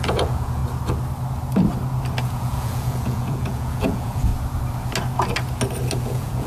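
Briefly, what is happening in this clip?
Hand wrench working a battery terminal clamp: irregular metallic clicks and taps.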